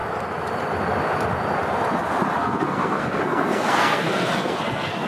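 Diesel freight locomotives rumbling as they approach out of sight, with wind buffeting the microphone. The noise swells briefly a little past three and a half seconds in.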